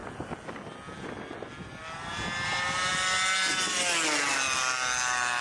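Model airplane's O.S. Max 120 glow engine running in flight, with wind on the microphone at first. Its whine grows louder from about two seconds in, then drops in pitch as the plane flies past.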